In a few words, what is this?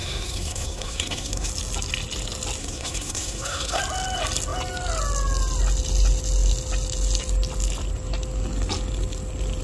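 rooster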